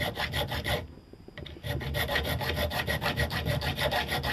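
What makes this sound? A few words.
hand file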